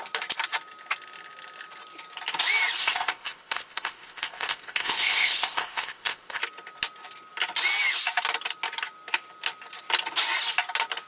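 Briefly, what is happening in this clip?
A cordless drill boring pocket holes in pine boards clamped in a pocket-hole jig, in about five short bursts, with clamp and board clicks between them. Later, pieces of wood are knocked and shuffled on the workbench.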